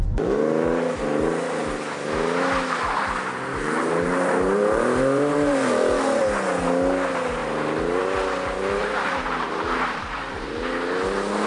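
Porsche 996 Carrera 2's flat-six engine, breathing through a BMC panel filter, IPD intake plenum and 'Gundo hack' exhaust, revving up and down over and over as the car slides and spins its rear tyres on snow, with a hiss of tyres and thrown snow under it.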